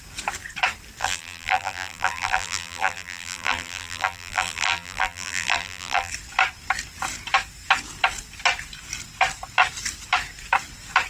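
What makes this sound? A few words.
water buffalo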